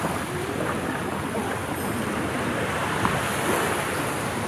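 Steady, even wash of sea surf breaking on a beach.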